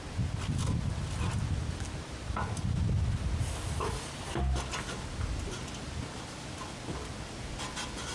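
A large cardboard Sonotube concrete form rubbing and scraping as it is handled and lowered into a footing hole, with a sharp knock about four and a half seconds in and a few faint clicks near the end.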